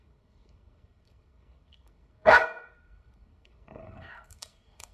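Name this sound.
dog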